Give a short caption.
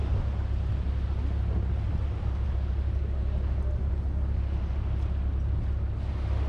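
Steady low rumble of wind on the microphone, mixed with small waves washing on the shore.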